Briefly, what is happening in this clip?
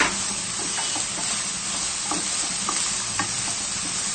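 Chopped carrots, onions and green beans sizzling in oil in a pan as they sauté, stirred with a wooden spatula, with a few light scrapes and taps of the spatula on the pan.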